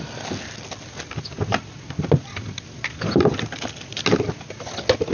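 Hands unpacking a hard plastic tool case: plastic bags rustle, with irregular clicks and knocks as the packed parts are lifted out and handled.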